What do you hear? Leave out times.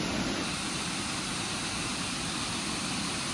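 Crystal Cascade waterfall.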